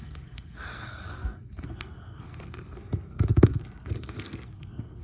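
Packing tape being pulled and torn off a cardboard shipping box, with rustling and scraping of the cardboard. A cluster of heavy knocks and rustling comes about three seconds in. The tape is very strong.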